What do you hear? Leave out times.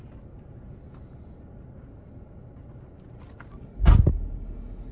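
Inside a Toyota SUV: a low steady rumble broken by about five heavy thumps.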